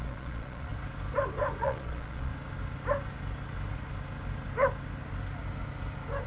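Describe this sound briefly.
A dog barking repeatedly in short runs of two to four barks, over a steady low rumble.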